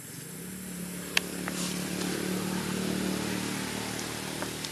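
A motor vehicle's engine running at a steady pitch, growing louder to a peak about three seconds in and then fading as it passes by, with a few sharp clicks along the way.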